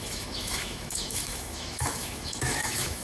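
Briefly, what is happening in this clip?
A metal spoon stirring a moist crumbled tofu and potato mixture in a stainless steel bowl. The spoon makes irregular clinks and knocks against the bowl, with soft scraping in between.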